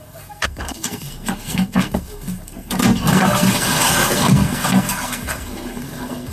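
Toilet with an in-wall concealed cistern flushing: a few clicks, then a sudden rush of water about two and a half seconds in that runs for a couple of seconds and fades away.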